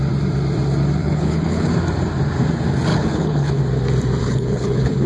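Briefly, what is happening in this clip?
Range Rover engine working at low speed as the truck crawls over rock.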